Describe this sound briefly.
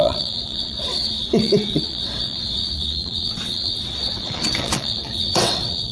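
Crickets chirping in a steady, high-pitched drone, with a few short, louder sounds over it.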